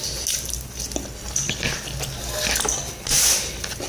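A person chewing and eating, with a few short sharp clicks and smacks; the loudest comes about three seconds in.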